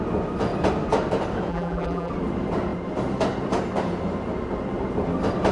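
Train running on rails: a steady rumble with the wheels clattering over rail joints, three or four quick clicks about every two seconds.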